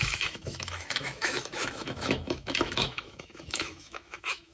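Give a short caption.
Hands packing small items into a pink organza drawstring bag: irregular crinkling and rustling of packaging, with scattered light clicks and taps as small bottles are pushed in.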